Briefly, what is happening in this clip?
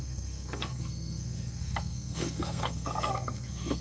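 Cam-buckle tie-down strap being threaded and pulled tight over stone pavers: the metal buckle clinks and the webbing slides.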